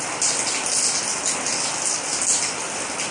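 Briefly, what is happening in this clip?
Heavy rain falling on pavement and rooftops: a steady hiss with frequent sharp ticks of nearby drops striking.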